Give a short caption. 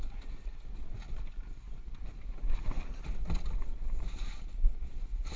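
Cardboard box and plastic wrapping being handled as the mini dirt bike is pulled from its carton: scattered knocks and rustling scrapes.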